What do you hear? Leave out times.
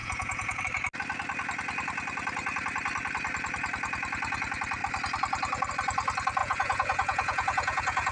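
Single-cylinder horizontal diesel engine running steadily with an even, rapid firing beat while it belt-drives a centrifugal water pump.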